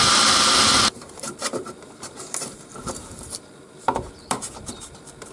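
Small handheld rotary tool running steadily at high speed as its thin bit cuts a hole into a glass-cloth-skinned foam model wing, stopping abruptly about a second in. A few light taps and scrapes follow.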